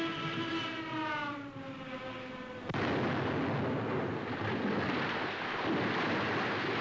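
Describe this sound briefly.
A fighter plane diving past, its engine note falling in pitch.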